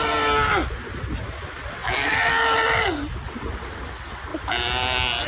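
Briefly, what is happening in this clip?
Sea lions calling.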